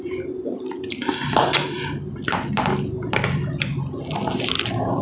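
Close-miked wet mouth sounds of eating ramen noodles: slurping, chewing and lip smacks in short irregular clicks, with one sharp louder click about a second in. A steady low hum runs underneath.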